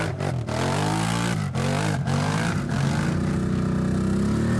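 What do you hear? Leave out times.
ATV engine held at high revs as the quad churns, bogged down in deep mud.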